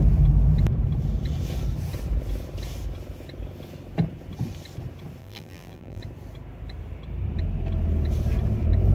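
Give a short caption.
Car cabin noise while driving.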